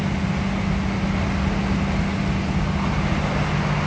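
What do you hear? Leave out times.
Steady drone of a British Rail Class 156 Super Sprinter diesel multiple unit heard from inside the passenger saloon while travelling at speed: its underfloor six-cylinder Cummins diesel engine running under power, with wheel and rail noise beneath it.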